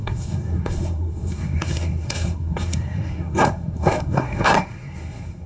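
Metal putty knife scraping and spreading joint compound over chewed, splintered wood on a door frame, in a series of short strokes. The loudest strokes come about three and a half and four and a half seconds in.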